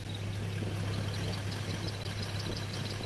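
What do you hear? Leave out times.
A long-tail boat's big exposed stock bus engine running steadily under way, a constant low engine drone with no change in speed.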